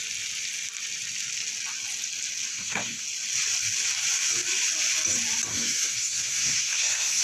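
Vegetables sizzling in hot oil in an iron kadhai while a perforated steel spatula scrapes and knocks against the pan, stirring through chowmein masala. The sizzle grows louder about halfway through, with one sharp clank about three seconds in.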